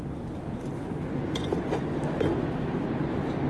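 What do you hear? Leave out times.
Handling noise from a non-stick stovetop waffle pan being moved about on cardboard and packaging.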